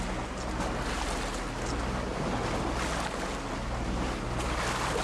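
Catamaran under way on open water: wind buffeting the microphone and water rushing past the hull over a low steady drone, swelling louder near the end.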